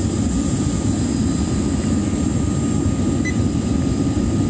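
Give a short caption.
Smelting furnace's burner running steadily: an even, deep rush of noise with faint steady whine tones above it, while the crucible charge is at heat.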